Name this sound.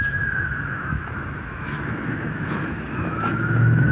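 siren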